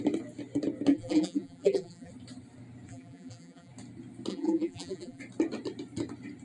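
German Shepherd licking and chewing at an empty plastic Jif peanut butter jar: wet licking with teeth clicking and scraping on the plastic in irregular spurts. It is busiest in the first two seconds, eases off, then picks up again about halfway through.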